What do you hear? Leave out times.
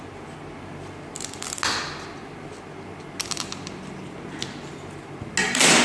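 Thin laser-cut plywood model parts clicking and knocking as they are handled.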